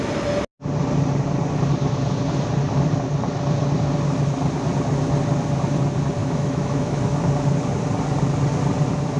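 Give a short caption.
Steady drone of a river passenger launch's engine under a rush of water and wind.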